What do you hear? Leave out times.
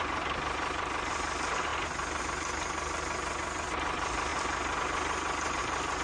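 A tractor-type engine running steadily at a low, even speed, with occasional sharp knocks.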